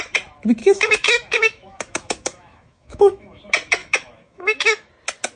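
Indian ringneck parakeet chattering in a run of short, squeaky, speech-like calls and sharp clicks, with a brief lull about halfway through.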